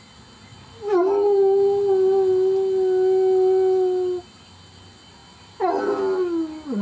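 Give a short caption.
Hound dog howling: one long howl held at a steady pitch.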